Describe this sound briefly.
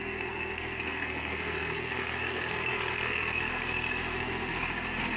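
Kubota compact tractor's diesel engine running at a steady low speed as the tractor drives past.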